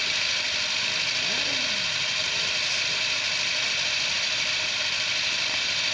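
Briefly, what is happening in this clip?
Steady faint hiss of outdoor background noise.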